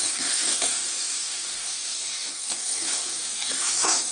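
Chopped fenugreek, spinach and bathua greens sizzling in ghee in a metal wok, stirred with a steel spoon that scrapes and knocks against the pan a few times.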